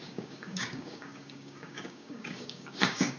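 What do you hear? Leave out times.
A Scottish Terrier and a poodle play-fighting, with irregular short bursts of dog sounds and scuffling on the sofa cushions.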